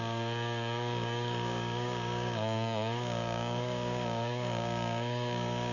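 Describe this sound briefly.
Small 2 HP petrol engine of a one-man earth auger running steadily at high revs while the auger bit drills into the soil.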